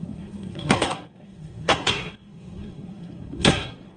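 Three sharp knocks or thuds, about a second in, about two seconds in and near the end, each with a short ringing tail, over a low steady room hum.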